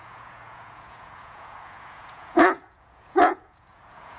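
A dog barks twice, a little under a second apart, about two and a half seconds in.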